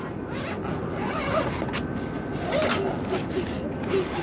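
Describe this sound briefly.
Irregular rustling and short raspy scrapes of things being handled.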